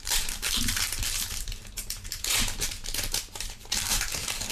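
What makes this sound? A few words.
card pack wrapper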